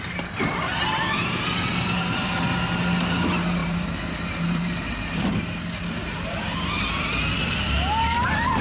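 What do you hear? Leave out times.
Electric drive motors of a battery-powered ride-on toy pickup truck whining.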